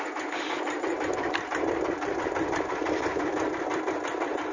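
A small engine running steadily, with a fast, even ticking.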